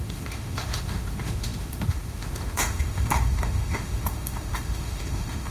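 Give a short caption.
Cat eating dry kibble from a plastic slow feeder bowl: quiet crunching and irregular clicks of kibble and paw against the plastic.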